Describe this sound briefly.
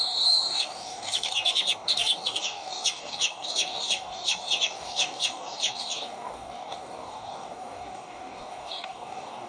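Bald eagles calling at the nest: runs of rapid, high chittering pips.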